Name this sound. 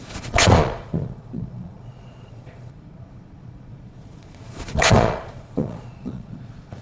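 golf shot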